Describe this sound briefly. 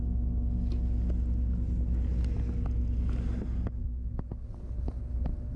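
Electric trolling motor humming steadily, with scattered knocks and clicks of gear being handled in the boat.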